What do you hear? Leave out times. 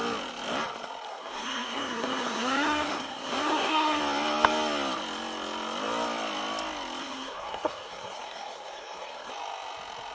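Yamaha YZ250X's single-cylinder two-stroke engine revving up and down over and over, its pitch rising and falling in repeated swells, with a few sharp knocks in between.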